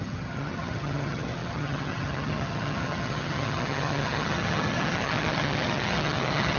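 A column of motorcycles on the road, their mixed engine noise growing steadily louder as they approach.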